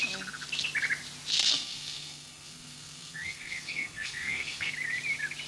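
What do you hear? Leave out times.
Short chirping and squeaking animal calls in several bursts, with three sharp clicks, over the steady hiss and hum of an old film soundtrack.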